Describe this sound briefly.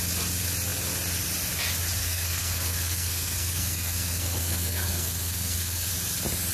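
Meat sizzling on a hot barbecue, a steady frying hiss with a few faint ticks, over a steady low hum.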